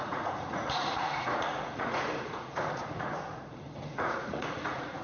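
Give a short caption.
Table tennis balls clicking off rackets and table tops, in irregular runs of sharp strokes and bounces, with voices talking in the background.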